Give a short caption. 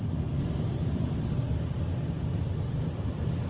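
Steady low rumble inside a car's cabin as the car pulls out of an automatic car wash.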